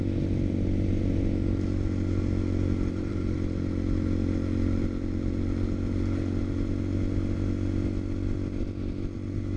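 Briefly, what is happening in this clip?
TaoTao TBR7 motorcycle's small single-cylinder engine, geared up with a 17-tooth front sprocket, running at a steady cruise with wind and road noise.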